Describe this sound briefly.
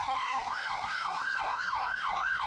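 Several fire apparatus sirens sounding at once, overlapping slow rising-and-falling wails with a fast, rapidly repeating yelp.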